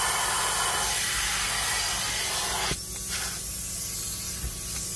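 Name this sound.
upholstery extractor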